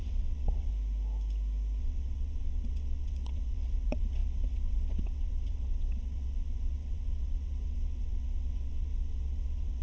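Steady low hum with a few scattered, faint computer mouse clicks, the sharpest about four seconds in.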